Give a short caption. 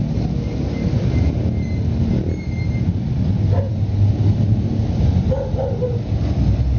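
Small motor vehicles passing slowly at close range.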